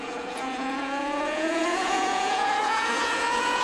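Talaria MX5 electric dirt bike, running on a Torp TC1000 controller, whining from its motor and gearbox as it accelerates hard. The whine climbs steadily in pitch and grows louder over a steady rushing noise.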